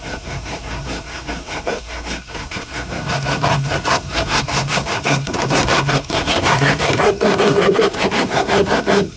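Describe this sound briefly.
Hand saw cutting through green bamboo poles in quick, even back-and-forth strokes.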